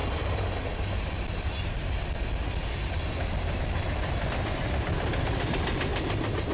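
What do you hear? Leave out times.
Freight train cars rolling past close by: a steady, loud rumble of steel wheels clacking over the rail joints.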